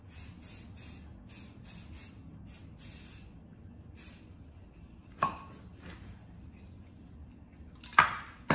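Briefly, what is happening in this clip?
Rust-Oleum camouflage aerosol spray paint hissing in many short bursts.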